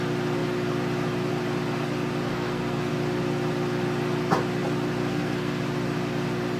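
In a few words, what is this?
microwave oven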